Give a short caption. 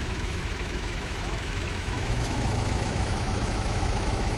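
Vintage tractor engines running steadily while ploughing, a low steady rumble.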